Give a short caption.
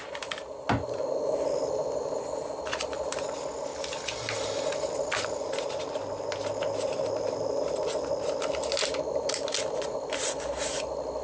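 Hands handling a DJI Osmo Pocket 3 handheld camera and its small plastic accessories on a desk: scattered sharp clicks, taps and scrapes in little clusters.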